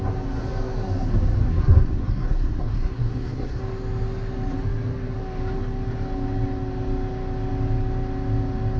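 Volvo excavator's diesel engine and hydraulics running under load, heard from inside the cab: a steady low rumble with a whine that settles to one even pitch about three seconds in.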